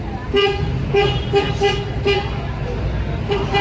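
A vehicle horn tooting in short, quick taps of one steady pitch, about seven in an irregular rhythm, over a low steady engine rumble that comes in about a second in.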